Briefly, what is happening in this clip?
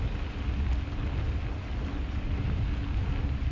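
Riding a bicycle through snow: a steady low rumble of wind on the microphone and tyres on the snowy road.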